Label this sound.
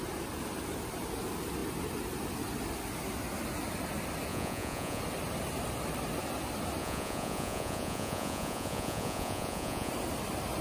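river rapids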